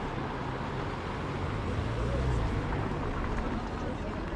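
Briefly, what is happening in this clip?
City street ambience: cars driving past close by.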